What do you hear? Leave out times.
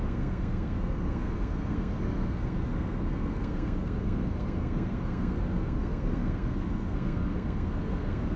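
Steady, unchanging low drone of a ship's running machinery.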